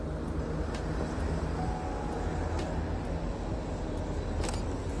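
Street ambience carried by a steady low engine hum of road traffic, with a few faint sharp clicks.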